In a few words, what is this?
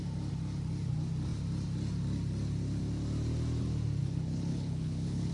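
engine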